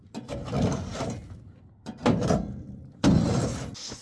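Straw broom sweeping dirt across a pickup truck's steel bed in three rough scraping strokes, each starting sharply and fading away.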